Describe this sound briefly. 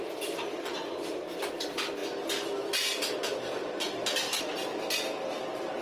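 Workshop noise.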